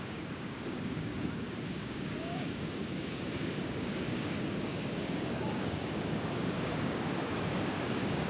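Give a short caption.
Ocean surf breaking on a beach: a steady rushing wash that swells and eases, with wind buffeting the microphone.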